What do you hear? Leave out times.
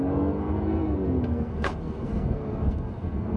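BMW 328i's 2.0-litre turbocharged four-cylinder pulling away under hard acceleration, heard from inside the cabin.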